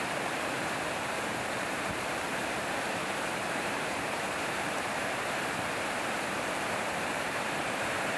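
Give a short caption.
Water pouring over a low river weir and churning in the whitewater below: a steady, even rush.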